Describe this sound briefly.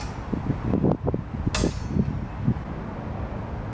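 Steel longswords clashing blade on blade: six sharp ringing strikes, in two groups of three, with dull thumps among the first few.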